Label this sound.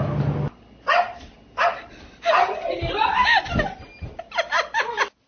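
voices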